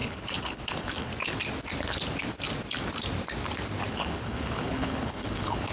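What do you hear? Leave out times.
Open-mouthed chewing of Hubba Bubba bubble gum.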